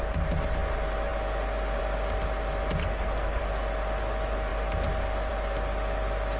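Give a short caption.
Typing on a computer keyboard in bursts of quick key clicks with short pauses between them, over a steady background hum.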